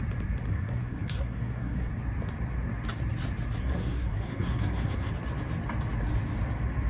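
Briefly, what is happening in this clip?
Paper planner stickers being peeled from their sheet and pressed and rubbed down onto the planner page: faint paper rustling and scattered small clicks and ticks, over a steady low hum.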